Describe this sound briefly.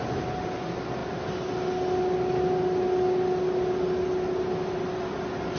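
Electric spindle of a 1325 automatic-tool-change CNC router running with a steady whine over a background hiss.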